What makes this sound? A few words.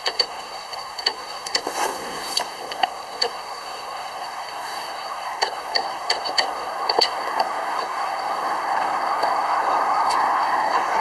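hub lock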